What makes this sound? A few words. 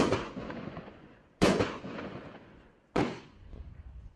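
firework cake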